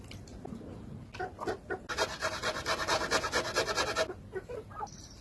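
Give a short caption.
Metal box grater worked by hand.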